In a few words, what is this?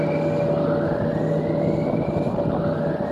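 alarm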